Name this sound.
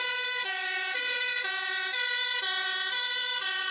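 fire engine siren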